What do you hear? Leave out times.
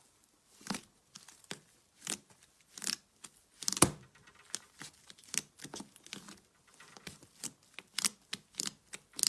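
Hands squeezing and kneading a glittery clear slime in a glass bowl, with dense wet squelching and crackling.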